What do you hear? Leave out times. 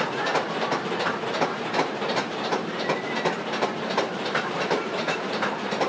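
Ride train running on its track, its wheels clattering steadily over the rails.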